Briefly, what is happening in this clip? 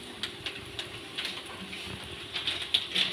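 Mango-batter fritters sizzling and crackling as they deep-fry in hot oil in a kadai: a steady hiss full of small pops.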